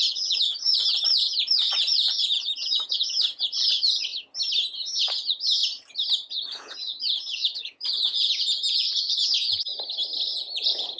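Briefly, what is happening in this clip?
A brood of baby chicks peeping continuously, many high chirps overlapping in a dense chorus with only brief lulls.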